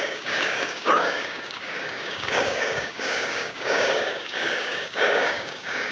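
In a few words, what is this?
breathing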